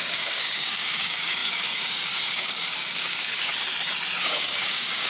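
Aerosol can of Sprayon EL2302 electrical contact cleaner spraying in one long continuous hiss over an amplifier's circuit boards, cutting off abruptly at the end.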